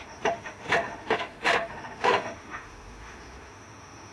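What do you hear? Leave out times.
Insects chirring steadily in one high tone.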